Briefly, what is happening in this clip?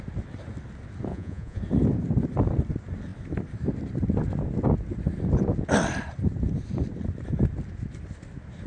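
Footsteps along a dirt trail, with rustling and wind buffeting picked up close by a handheld phone's microphone as it swings with the walker.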